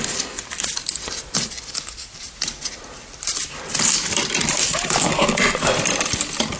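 Outer plastic sheathing being slit with a blade and peeled off yellow NM electrical cable, with the wires pulled apart by hand: faint scraping, rustling and tearing with scattered small clicks.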